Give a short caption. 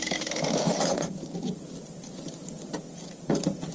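Irregular clicks, scrapes and a few sharper knocks of a hand tool picking at the rusted-through sheet metal of a Volkswagen T3's wheel arch and sill.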